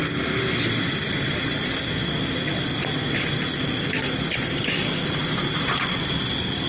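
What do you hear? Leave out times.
Night insects.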